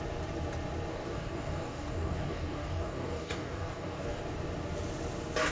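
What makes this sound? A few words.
kitchen machinery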